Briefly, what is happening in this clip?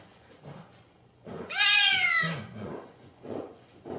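A black kitten purring in a rhythmic, pulsing stream while being stroked.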